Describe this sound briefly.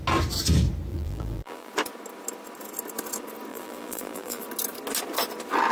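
A GM instrument cluster circuit board being turned over and handled.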